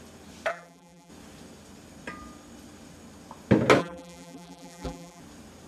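A few separate wooden and metal knocks and clatters as kitchen things are handled on a stainless-steel counter. The loudest is a close double knock about four seconds in, as the two-piece wooden lid of a hagama rice pot is set down. Earlier there is one short knock with a brief metallic ring.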